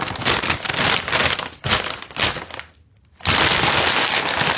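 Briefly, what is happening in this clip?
Bags being handled and crumpled, with crisp crinkling and rustling.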